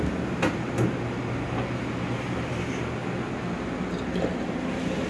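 Commercial stainless-steel dishwasher running: a steady motor and pump hum with a continuous rushing noise. Two short knocks come about half a second in.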